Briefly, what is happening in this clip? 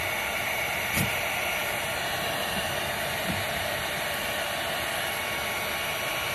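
Heat gun blowing a steady hiss of hot air to soften an old PVC pipe stub glued inside a spa manifold fitting, with a couple of faint clicks of pliers on the pipe.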